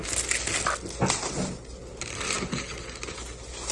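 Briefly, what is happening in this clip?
Plastic bag rustling and crinkling, with light handling knocks, close to the microphone.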